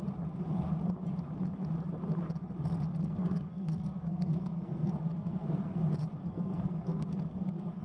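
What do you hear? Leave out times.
Wind buffeting the microphone of a handlebar-mounted camera on a moving road bike: a loud, steady rushing rumble.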